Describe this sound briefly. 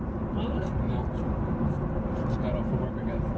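A man talking over the steady rumble of road and engine noise inside a moving car's cabin.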